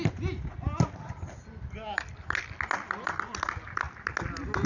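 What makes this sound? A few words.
hand clapping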